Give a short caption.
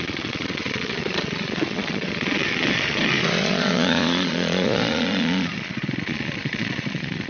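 Honda CRF300L's single-cylinder four-stroke engine running steadily.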